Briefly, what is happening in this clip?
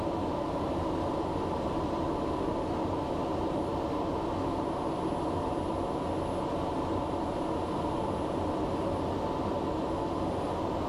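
Steady cockpit drone of a NASA ER-2 high-altitude jet in cruise: engine and airflow noise with a few steady hums.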